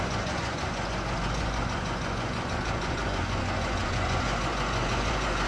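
Diesel engines of a backhoe loader and a small road roller running steadily at low speed, a continuous low hum.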